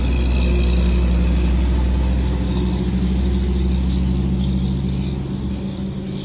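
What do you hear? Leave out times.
Tri-axle dump truck's diesel engine drones steadily as the truck drives past and away.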